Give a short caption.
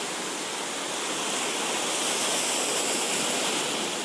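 Ocean surf washing in.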